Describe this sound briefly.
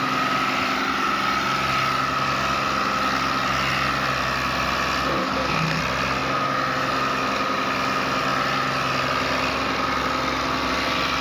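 Fiat 480 tractor's three-cylinder diesel engine running steadily under heavy load, hauling a fully loaded sugarcane trolley.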